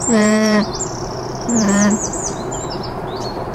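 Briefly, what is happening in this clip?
A hamster running in a metal wire wheel, making a scratchy rattling in quick irregular bursts.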